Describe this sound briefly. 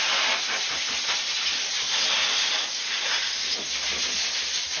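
High-velocity dog grooming dryer blowing air through its hose onto a dog's coat.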